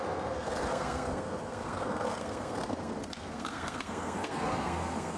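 Skateboard wheels rolling over pavement: a steady rolling rumble with a few sharp clicks along the way.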